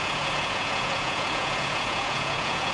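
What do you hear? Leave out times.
A large vehicle engine running steadily at idle, with a constant higher-pitched whine over it.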